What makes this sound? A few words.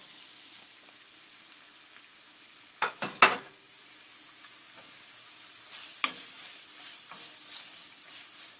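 frying onions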